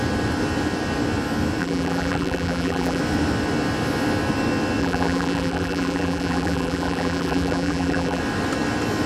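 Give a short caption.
Airbus A321-200 jet engines and airflow heard inside the cabin over the wing during the climb after takeoff: a loud, steady roar with a whine of several fixed tones.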